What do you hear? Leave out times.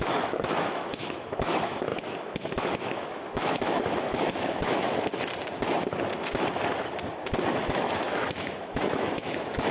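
Aerial fireworks going off in quick succession: a steady run of sharp bangs and cracks over continuous crackling, with rising shells bursting overhead.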